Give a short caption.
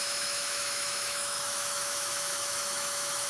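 Vacuum motor running, with a steady whine over rushing air drawn through a hose into a homemade Lego build.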